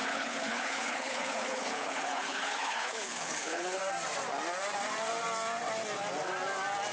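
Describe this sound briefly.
A pack of autocross cars racing on a dirt track. Several engines rev and change pitch over one another, with tyre and gravel noise underneath.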